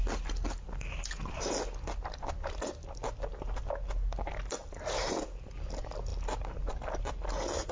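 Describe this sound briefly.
A person eating jajangmyeon (black bean sauce noodles), close to the microphone.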